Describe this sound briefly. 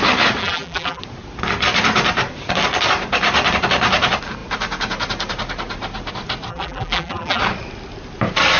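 Half a lemon coated in coarse salt rubbed back and forth on a bamboo cutting board in short bursts of gritty scraping, to scour a stain out of the wood.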